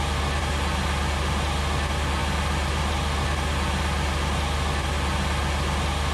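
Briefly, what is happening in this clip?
Car engine running steadily at a constant speed, a low, even rumble with no revving.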